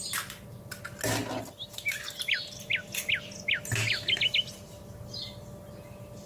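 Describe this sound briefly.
Songbirds chirping and trilling in repeated phrases, some falling in pitch, with a few sharp knocks in between.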